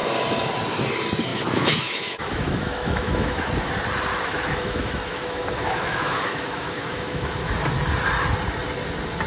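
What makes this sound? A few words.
vacuum cleaner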